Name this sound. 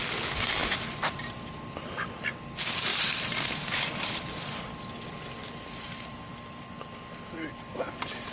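duck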